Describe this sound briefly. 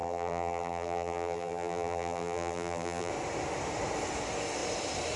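Stadtbahnwagen B light-rail train approaching through the tunnel and running into an underground station.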